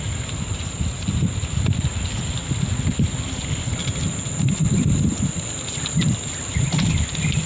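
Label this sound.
rooster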